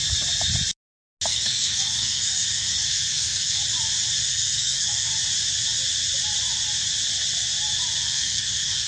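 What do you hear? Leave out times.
Dense, steady high-pitched insect chorus.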